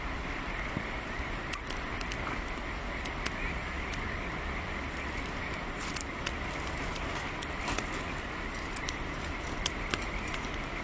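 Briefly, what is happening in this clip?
Wood campfire crackling, with irregular sharp pops and snaps from the burning kindling over a steady background hiss.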